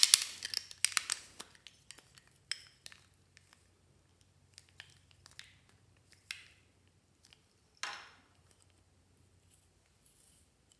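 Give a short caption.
Small plastic slime containers being handled and clicked open, with scattered sharp clicks and snaps and short bursts of crinkling and rustling as sequins and glitter are sprinkled, separated by quiet gaps.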